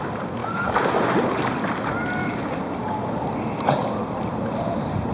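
Pool water sloshing and lapping close to the microphone, with a few short high chirps in the background and a sharp splash about three and a half seconds in.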